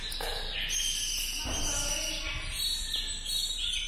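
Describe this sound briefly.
Insects and birds calling: high chirps and short gliding calls.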